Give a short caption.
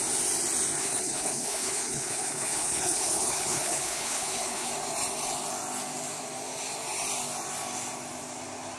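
A field of crate-engine dirt late model race cars at racing speed, their V8 engines blending into one steady, loud drone that swells and eases slightly as the pack goes by.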